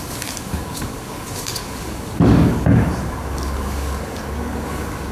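Two dull knocks about half a second apart near the middle as the metal laser cutting head is handled and set against the workbench, with a few faint clicks of parts and tools before.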